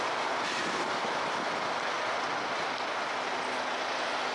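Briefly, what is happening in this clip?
Steiermärkische Landesbahnen diesel locomotive running slowly past, hauling container wagons: a steady engine and rolling noise that eases a little, with a couple of faint clicks.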